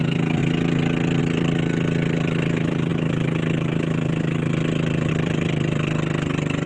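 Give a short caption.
A small motorboat's engine running steadily under way, its note shifting slightly a few times, over the rush of water along the hull and wake.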